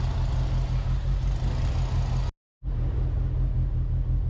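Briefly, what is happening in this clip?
Open-topped Lotus Elise's engine running as it pulls away and drives slowly, heard from inside the car, with heavy low rumble. The sound is broken by three brief silences.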